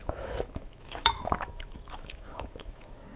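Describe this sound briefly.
Close-up chewing of chicken-offal phở, with a metal spoon clinking against a glass bowl again and again, some clinks ringing briefly.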